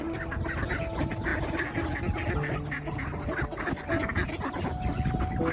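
A flock of ducks quacking, many short calls overlapping without a break.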